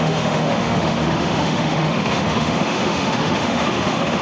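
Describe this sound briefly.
Tractor's diesel engine and its rear-mounted rotavator running steadily, a continuous loud mechanical drone.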